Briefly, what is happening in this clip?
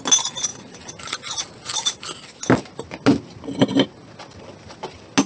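Steel workshop parts clinking, knocking and scraping as they are handled and set down on a wooden workbench: a pipe clamp with its bolt, a steel pipe and a welded plate socket.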